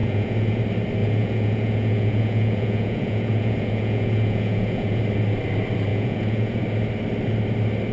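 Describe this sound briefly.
A large farm tractor's diesel engine running steadily while it pulls a scraper pan, heard from inside the cab as an even low drone.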